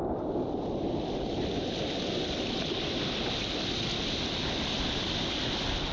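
Steady rushing noise of sea surf and wind, with wind rumbling on the microphone.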